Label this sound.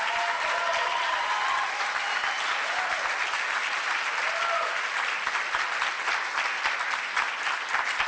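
applause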